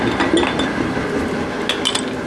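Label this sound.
lathe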